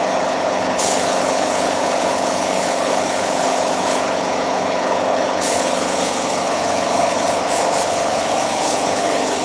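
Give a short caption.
Paint spray gun hissing as air and paint are sprayed, cutting out briefly several times as the trigger is let off, over the steady hum of an air compressor running.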